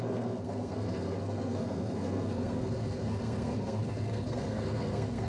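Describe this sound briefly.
Modified 1400-horsepower 2003 Mustang SVT Cobra's V8 running loud and steady at idle, shortly after being started.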